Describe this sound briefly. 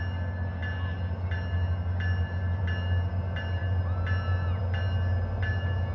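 Approaching SunRail commuter train.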